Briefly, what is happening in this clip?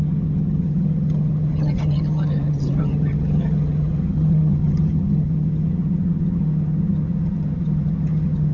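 Lamborghini engine heard from inside the cabin while driving, its pitch rising and falling several times as the car speeds up and eases off, over a steady low road rumble.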